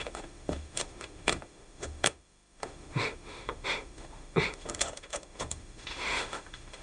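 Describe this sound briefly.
Irregular small metallic clicks and scrapes of a thin tool being worked in a doorknob's keyhole, trying to pick the lock.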